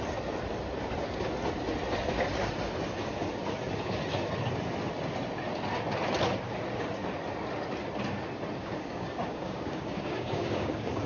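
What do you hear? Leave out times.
A long train of narrow-gauge slate wagons rolling past on the rails: a steady rumble and clatter of many small wagon wheels on track.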